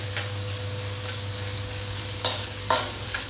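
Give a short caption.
Diced pork sizzling in an aluminium wok as it is browned.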